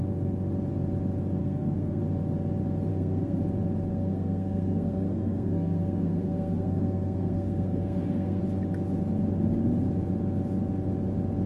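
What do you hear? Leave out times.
Mitsubishi Pajero Mini driving at a steady speed, heard from inside the cabin.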